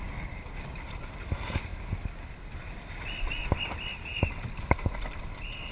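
Water washing and lapping along a small sailboat's hull, with wind noise on the microphone and scattered sharp knocks. Four short high squeaks come about three seconds in, and a longer one near the end.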